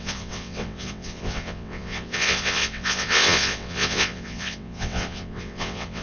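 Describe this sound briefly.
Plastic wrapping on trading-card boxes and packs crinkling and tearing in irregular bursts, over a faint steady hum.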